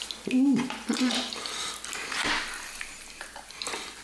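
Neck bones in gravy lifted with metal tongs from a glass serving bowl: faint wet squishing and one sharp click of the tongs about two and a half seconds in. Two brief voiced sounds come in the first second and a half.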